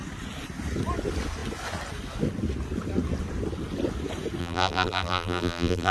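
Wind buffeting a phone microphone, a steady irregular rumble, with voices coming in near the end.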